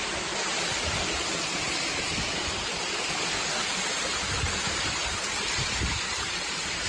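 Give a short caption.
Water rushing and splashing down stone steps in a steady cascade.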